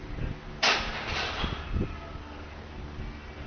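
Loaded barbell racked into the steel J-hooks of a Rogue power rack: a loud metal clang about half a second in, followed closely by a second, weaker clang, each ringing briefly.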